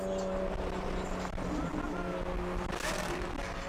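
Car engine running steadily at freeway speed, heard from inside the cabin, its drone shifting pitch partway through. A short loud rush of noise comes about three seconds in.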